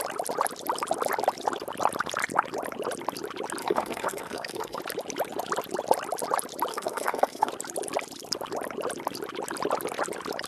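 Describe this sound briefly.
Water splashing and bubbling without a break: a dense, irregular patter of many small plops and drops at an even level.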